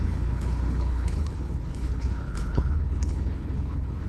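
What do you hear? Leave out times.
Vehicle engine running with a steady low rumble, heard from inside the cab, with faint scattered clicks over it.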